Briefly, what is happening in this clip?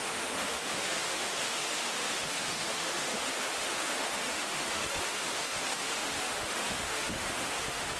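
Whitewater rapids rushing steadily around a cataraft riding through them, heard from on board.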